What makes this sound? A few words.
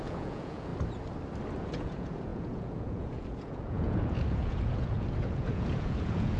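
wind and waves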